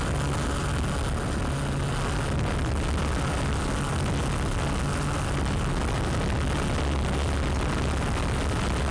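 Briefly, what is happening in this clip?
Yuneec Q500+ quadcopter's motors and propellers running steadily in flight, a loud constant rush of propeller noise and wind with a low hum underneath, as picked up on the drone's own camera.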